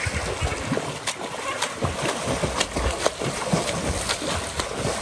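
A swimmer's arms and legs splashing water as he swims front crawl across a pool, in repeated splashy strokes about twice a second.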